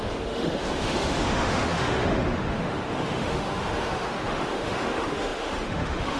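Waves washing and breaking against the rocks of a jetty, with wind buffeting the microphone in a steady rushing noise.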